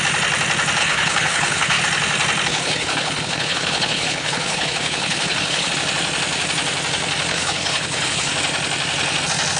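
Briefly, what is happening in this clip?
Converted tractor engine running steadily under load, driving a puffed-corn extruder. Its tone changes abruptly several times.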